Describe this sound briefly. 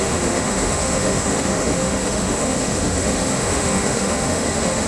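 Brass pressurised kerosene stove (Primus-type babour) burning, giving a steady, even hiss.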